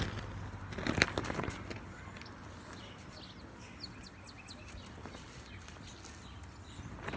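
A color guard flag's fabric swishing through the air as it is spun, in short swells: one at the start, one about half a second in, and one near the end. Birds chirp faintly in between.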